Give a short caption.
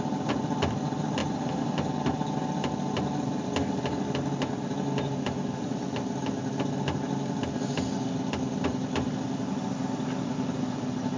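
A vehicle engine idling steadily, heard from inside the cab.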